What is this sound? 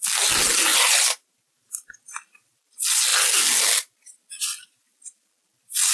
Tearing paper/clothes Sound
destroy, tearing, tearing-apart